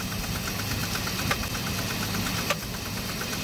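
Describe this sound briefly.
2004 Jeep Liberty Renegade engine idling on a cold start with a fast ticking and about six sharp, irregularly spaced metal-on-metal knocks. The owner suspects a collapsed lifter and a dropped rocker arm.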